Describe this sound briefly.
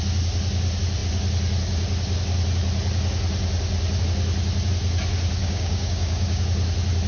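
Touchless automatic car wash at work on a side-by-side UTV: water spray hissing over the vehicle over a steady low machine hum.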